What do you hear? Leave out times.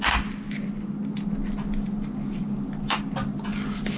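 Gloved hands handling small metal chainsaw engine parts.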